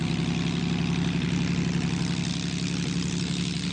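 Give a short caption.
Piston engine and propeller of a Katana aerobatic plane running continuously in flight overhead.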